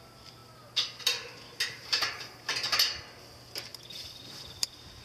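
Steel meat hooks and a wire hook tool clinking against the hanging rods and rim of a barrel smoker as a turkey is hung inside: a string of light, irregular metal clinks and taps.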